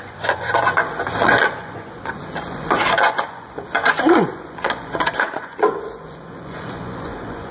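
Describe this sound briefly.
Irregular metallic clicks, clunks and scrapes as an alternator and its shield are wrestled and turned into place in a tight engine bay.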